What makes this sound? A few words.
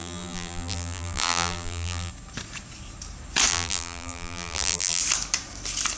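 plastic wrapping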